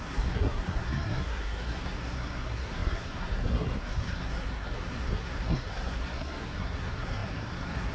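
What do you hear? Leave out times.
International dump truck's diesel engine running close by.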